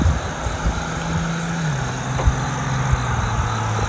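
A motor vehicle's engine running with a steady low hum that drops in pitch about halfway through.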